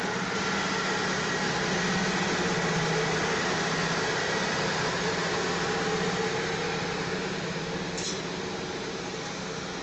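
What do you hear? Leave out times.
CFR electric locomotive hauling a passenger train slowly past.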